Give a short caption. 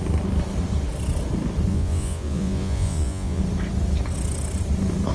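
British Shorthair cat purring steadily, a low, even throb, while her belly is stroked.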